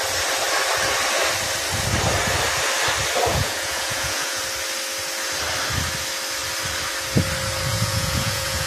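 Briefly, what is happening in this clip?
Pressure washer spraying: a steady hiss of the water jet hitting the slats of a wooden garden table, over a faint steady whine.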